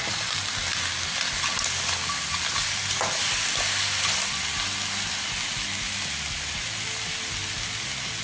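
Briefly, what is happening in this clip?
Crabs and sliced onions sizzling in a hot metal wok while a metal spatula stirs and turns them, with a steady frying hiss and scattered sharp clacks of the spatula against the wok.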